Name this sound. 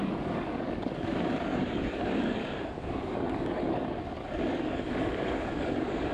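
snowboard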